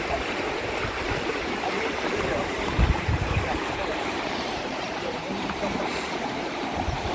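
Shallow river water running and rushing steadily over a stony bed. A dull low bump comes about two and a half seconds in.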